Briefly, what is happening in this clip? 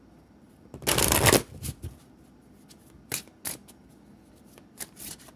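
A deck of oracle cards being shuffled and handled by hand.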